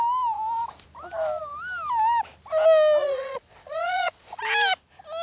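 Newborn baby crying: a string of high, wavering wails, each up to about a second long, with short breaths between.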